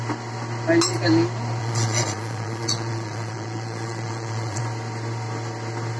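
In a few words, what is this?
spoon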